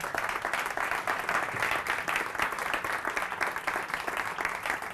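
Audience applauding: dense clapping from many hands that starts abruptly and keeps up steadily, at the close of a talk.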